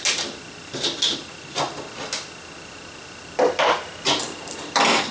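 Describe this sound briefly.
Small hand tools and parts being picked up and set down on a tabletop.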